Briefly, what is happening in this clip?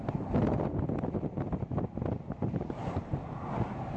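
Steady road and engine noise heard from inside a moving vehicle's cab.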